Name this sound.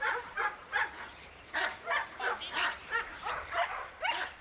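dog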